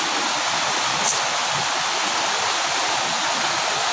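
Shallow stream water rushing over rocks in a steady hiss, with one brief tick about a second in.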